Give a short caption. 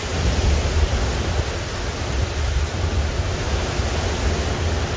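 Storm wind from Hurricane Ian blowing through trees, with a steady low rumble of wind buffeting the microphone.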